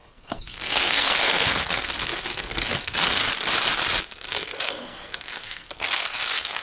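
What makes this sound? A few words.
hand mixer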